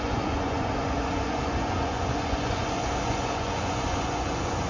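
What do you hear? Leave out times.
New Holland CR8.90 combine harvesting wheat with its MacDon draper header.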